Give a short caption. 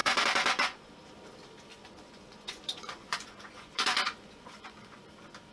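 Thin plywood boat-frame pieces knocking and clattering as they are handled, in short clusters of sharp knocks.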